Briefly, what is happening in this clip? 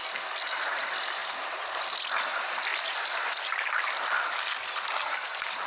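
A small hooked fish splashing and thrashing at the water's surface, heard as a scatter of small splashes and ticks over a steady hiss.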